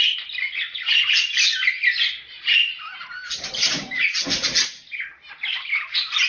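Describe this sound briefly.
Budgerigars chattering and warbling nonstop, with sharp squawks and chirps mixed in and a couple of brief pauses. This is the breeding-condition chatter of budgies, the kind of sound played to pet pairs to bring them into breeding mood.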